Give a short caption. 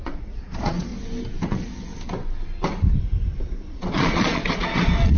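Canon PIXMA G2000 inkjet printer printing a nozzle check test page after a system cleaning meant to clear a missing magenta colour. A few clicks come first.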